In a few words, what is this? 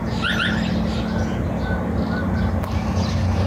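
car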